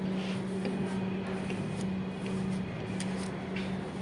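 A comb and hand working through long hair, making faint, scattered scratchy rustles and small clicks over a steady low hum.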